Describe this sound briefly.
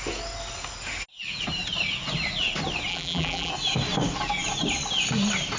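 Chickens clucking and chirping over a steady high insect drone, with a few sharp knocks.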